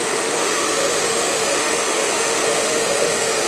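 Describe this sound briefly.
Handheld blow dryer running steadily, blowing air onto a canvas to dry wet acrylic paint.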